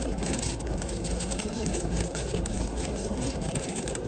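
Steady low rumble of a car idling, heard inside the cabin, with paper food wrappers crinkling in hand.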